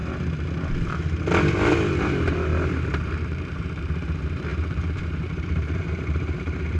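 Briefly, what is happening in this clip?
Several 450-class production race quads idling together at the starting gate, a steady low engine rumble with scattered clicks and knocks.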